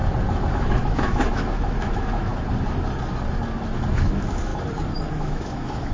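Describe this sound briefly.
Scania OmniLink city bus running.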